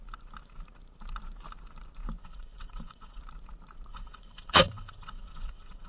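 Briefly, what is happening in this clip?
Mountain bike rolling fast down a gravel track: tyres crunching over loose stones and the bike rattling over bumps, with the rear hub's rapid clicking buzz while coasting.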